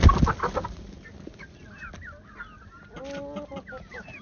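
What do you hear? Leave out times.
A flock of brown hens clucking and chattering continuously, with a few louder bursts.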